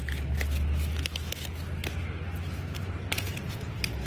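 Crisp flatbread crackling and tearing as hands lift it and break pieces off, a scatter of sharp little crackles, over a steady low rumble.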